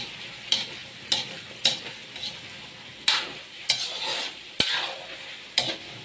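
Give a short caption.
Chicken pieces sizzling in a large aluminium wok while a metal ladle stirs them, clacking and scraping against the pan.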